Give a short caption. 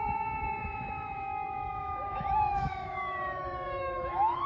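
Fire engine sirens.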